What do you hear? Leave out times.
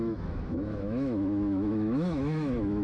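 Enduro dirt bike engine being ridden hard, its pitch climbing and dropping again and again with throttle and gear changes.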